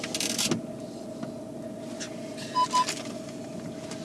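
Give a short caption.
Footsteps on a gravel path: scattered short crunches.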